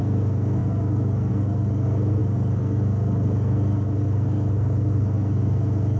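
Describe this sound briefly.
Twin-carburettor Subaru EA81 flat-four engine pulling at a steady speed, heard from inside the cabin as a loud low drone at constant pitch, mixed with road noise.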